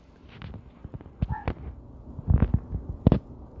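Low room noise with a few soft, scattered knocks and thumps, a small cluster of them about two and a half seconds in.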